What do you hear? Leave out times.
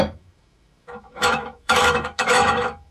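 Crusty bread being cut on a restored Raadvad hand-lever bread slicer.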